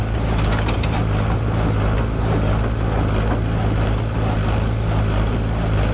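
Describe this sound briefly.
A John Deere 820 tractor running steadily under load while a New Idea 551 small square baler works behind it, its mechanism clattering as bales are pushed up the bale chute onto the wagon. The tractor engine's low hum holds an even pitch throughout.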